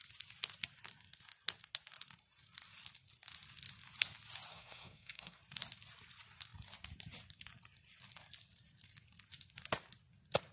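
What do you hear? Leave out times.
Small fire of dry twigs and tinder just catching, crackling with many sharp irregular pops, while dry sticks are snapped and fed into it.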